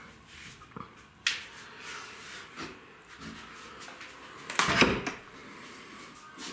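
Scattered knocks and clicks of movement in a small room: a sharp click about a second in and a louder knock a little past the middle.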